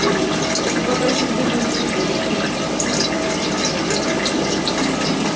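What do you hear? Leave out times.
Steady trickling and splashing of aquarium water, with scattered small drips and bubble pops.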